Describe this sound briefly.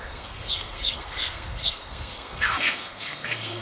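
Small birds chirping: a steady run of short, high, downward-sliding chirps, several overlapping at a time.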